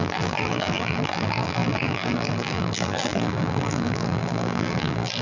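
Close-up mouth sounds of eating spicy braised monkfish: wet chewing and irregular lip-smacking clicks while biting into a piece of monkfish held to the mouth.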